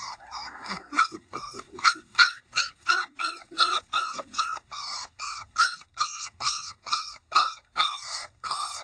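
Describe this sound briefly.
A litter of 25-day-old Labrador retriever puppies whimpering and squealing as they crowd around the food dish.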